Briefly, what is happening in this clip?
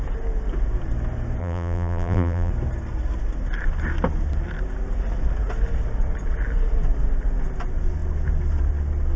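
2015 Jeep Wrangler Unlimited Rubicon's 3.6-litre V6 crawling over a rutted dirt trail, the engine note rising and falling in slow swells as the throttle is worked.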